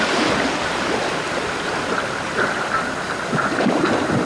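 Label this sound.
water splashing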